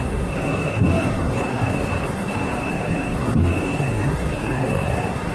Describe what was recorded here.
[Hi-MD-recorder Sony MZ-NH900, Beyerdynamic MCE 82]